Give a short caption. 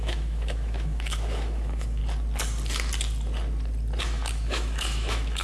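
Close-miked eating: chewing and biting food.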